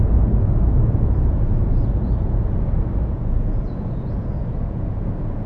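Low rumbling ambient background, starting suddenly and slowly easing off, with a couple of faint high chirps about one and a half and three and a half seconds in.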